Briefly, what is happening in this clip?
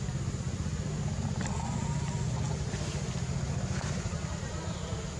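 Low, steady rumble of an engine running.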